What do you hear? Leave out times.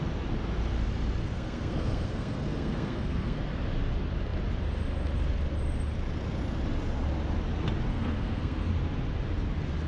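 Steady traffic noise of a busy city road, with cars and buses going by and a low rumble throughout.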